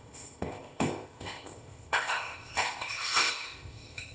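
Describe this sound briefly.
Plates and cutlery being set down and handled on a kitchen countertop.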